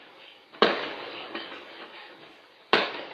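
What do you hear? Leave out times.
Aerial firework shells bursting in the sky.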